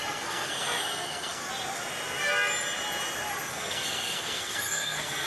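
Steady city traffic noise with vehicle horns honking, the loudest honk about two seconds in.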